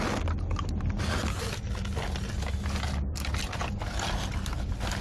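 Close crackly rustling handling noise, coming as about five short rustles, over the steady low rumble of a moving car's cabin.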